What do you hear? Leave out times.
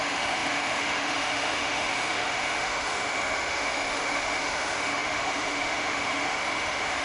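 Handheld hair dryer running continuously, a steady rush of blown air with a constant high whine from its fan motor.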